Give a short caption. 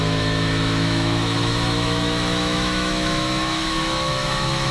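Chevrolet V8 stock-car engine at racing speed, heard from inside the cockpit.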